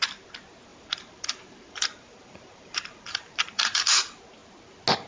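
Moyu Weilong GTS 3x3 speedcube being turned through an algorithm with finger tricks: short sharp plastic clicks, sparse at first, then a quick flurry of turns about three and a half seconds in and one last click a second later.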